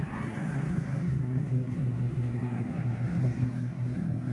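Motorcycle engine running as a race-escort motorbike rides past, a loud steady engine note.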